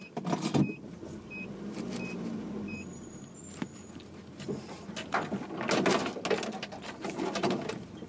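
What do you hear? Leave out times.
Vehicle crawling along an overgrown trail, heard from inside the cab: branches and brush scraping along the body, with many sharp knocks over a low engine hum.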